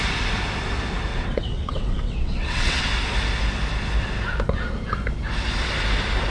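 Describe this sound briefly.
Air blown through a drinking straw onto wet acrylic paint to spread a fluid-art pour.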